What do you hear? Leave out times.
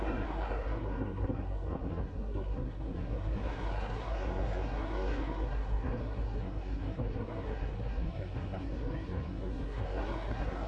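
BNSF freight locomotive running with a steady low rumble, its horn sounding in repeated blasts.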